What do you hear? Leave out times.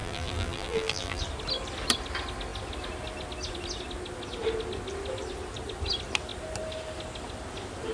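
Birds chirping and calling over the faint low rumble of a train moving away.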